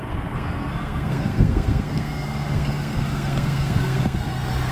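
Ford Mustang fastback's engine running steadily at low speed as the car rolls slowly past, growing a little louder toward the end.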